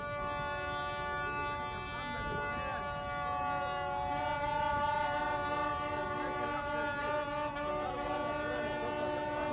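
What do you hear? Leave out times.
Several ships' horns sounding at once at different pitches, held long and overlapping, with some stopping and starting again: celebratory horn blasts as the blocked canal reopens.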